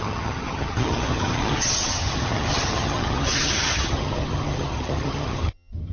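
A semi truck's diesel engine rumbles steadily at idle. Two short bursts of air hiss, typical of a truck's air brake system, come about one and a half seconds in and again a second and a half later. The sound cuts off abruptly just before the end.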